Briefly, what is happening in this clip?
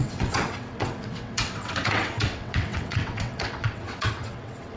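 Irregular wooden knocks and clacks from a hinged flap and box-seat being handled as a dog climbs in, over a low steady hum.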